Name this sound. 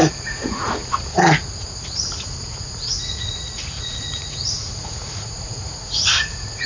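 insects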